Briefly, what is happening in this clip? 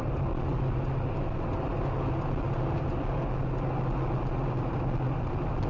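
Car engine and road noise heard from inside the cabin while driving fast.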